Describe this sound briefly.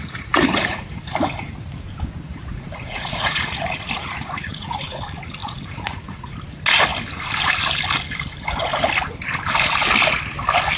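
Shallow muddy water splashing and sloshing as a person wades and gropes with her hands in it, with trickling between splashes.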